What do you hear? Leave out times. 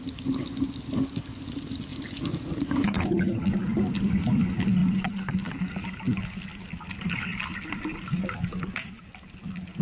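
Muffled underwater sound picked up by a submerged camera: a steady low hum under a faint watery hiss.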